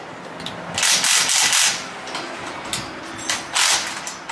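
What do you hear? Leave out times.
Hand ratchet tightening nuts, clicking and rasping in quick runs of back-and-forth strokes.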